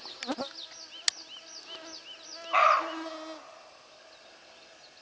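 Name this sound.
roe deer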